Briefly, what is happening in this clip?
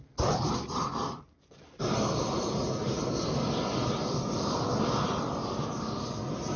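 Propane roofing torch burning with a steady rushing noise as it heats the seam edge of a torch-on cap sheet.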